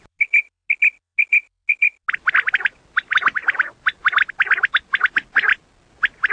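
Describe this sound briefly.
Common quail calling: short clear notes, some in quick runs of three or four, mixed with rapid raspy, clicky calls repeated throughout.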